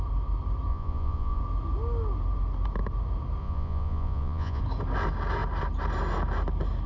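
Panama Canal lock machinery running: a steady mechanical hum and rumble with a steady whine over it. A rattling clatter starts about four and a half seconds in and stops shortly before the end.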